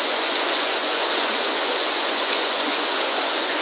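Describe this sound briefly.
Steady rush of a fast-flowing river.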